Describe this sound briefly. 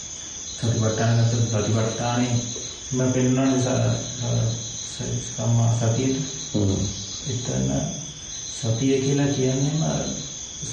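Insects chirring steadily at a high pitch throughout, under a man's voice speaking in short, even phrases with brief pauses.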